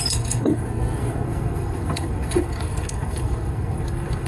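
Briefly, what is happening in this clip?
Light metallic clicks and clinks of a steering-damper clamp and small hardware being handled and positioned on an electric scooter's front fork.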